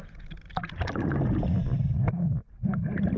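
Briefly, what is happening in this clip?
Diver's underwater breathing regulator.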